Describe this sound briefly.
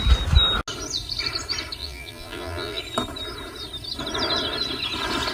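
Small birds chirping and trilling over a faint, steady outdoor background.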